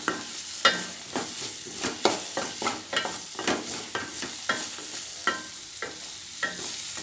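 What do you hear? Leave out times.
Wooden spatula stirring and scraping chopped onion and tomato around a stainless steel pan, in irregular taps and scrapes, over a light sizzle of the vegetables frying in oil.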